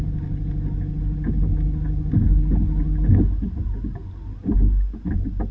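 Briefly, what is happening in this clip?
Water lapping and knocking against a plastic sit-on-top fishing kayak's hull over a low rumble.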